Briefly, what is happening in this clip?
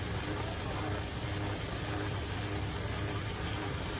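Electric motor of a bench leather-working machine in a boot workshop, running steadily with an even low hum and a faint higher drone.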